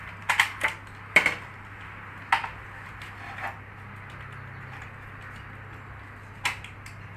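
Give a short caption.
Irregular clicks and clatters of hard plastic as a Samsung washing machine control panel housing and its circuit board are handled and worked apart with a screwdriver, coming in quick clusters with gaps between. A faint steady low hum runs underneath.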